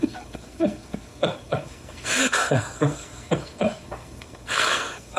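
A man chuckling and breathing: short, separate laugh sounds and breathy exhales, the loudest near the end.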